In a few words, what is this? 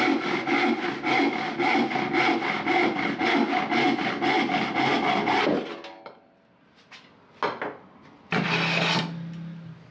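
handsaw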